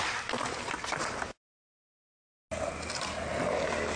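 Skateboard on concrete: a few sharp clacks of the board hitting the ledge and ground in the first second and a half, then the sound cuts out to dead silence for about a second before wheels are heard rolling over concrete.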